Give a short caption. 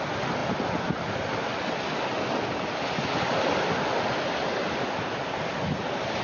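Steady rushing noise of sea surf and wind on the microphone, with a few faint clicks.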